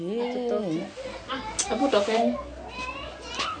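Raised, overlapping voices. A drawn-out, wavering call lasts about a second at the start, and choppier speech follows.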